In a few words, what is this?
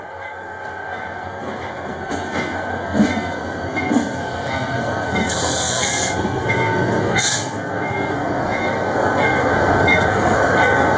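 locomotive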